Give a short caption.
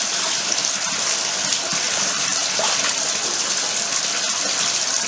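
Bathtub faucet running steadily, water gushing and splashing into the tub.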